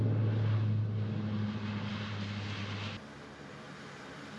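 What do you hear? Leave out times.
Lockheed C-130J Hercules turboprop engines running, in edited shots. First comes a loud, low, steady propeller drone as the aircraft rolls down the runway.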